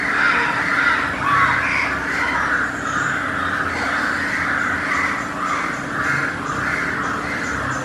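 Harsh animal calls repeated about twice a second, keeping up without a break, over a faint steady low hum.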